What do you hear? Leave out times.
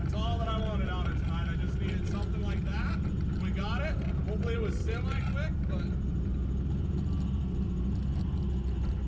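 Twin-turbo LS V8 of a drag-prepped Camaro running at low speed, heard from inside the caged cabin as a steady low drone.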